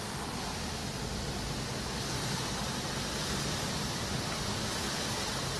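A car driving through deep floodwater, its tyres churning the water in a steady rushing wash, heard from inside the cabin over a low rumble of the car running.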